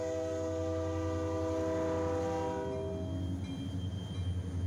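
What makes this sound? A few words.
freight train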